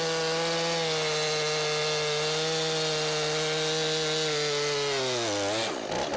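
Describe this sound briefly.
Stihl MS 271 Farm Boss two-stroke chainsaw running at high revs, cutting through a felled tree trunk. Its engine pitch sags and recovers now and then under load.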